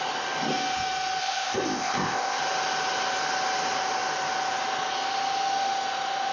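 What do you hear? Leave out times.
Kaleido M6 coffee roaster's fan running steadily with a constant whine, drawing air through a cooling tray of freshly dropped roasted beans.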